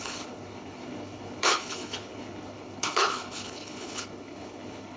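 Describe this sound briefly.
A spoon scooping whipped egg whites out of a blender beaker and tapping against its rim and the plastic mixing bowl: sharp, irregular clicks and knocks.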